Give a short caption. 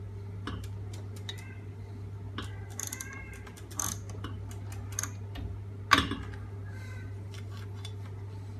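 Irregular metal clicks and knocks as a bearing-mounted spindle with a sprocket is handled and turned by hand, over a steady low hum.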